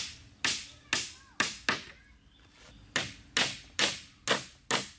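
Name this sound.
hatchet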